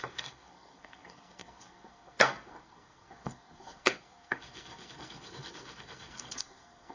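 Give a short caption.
Faber-Castell Gelatos crayon sticks scribbled across a chipboard board.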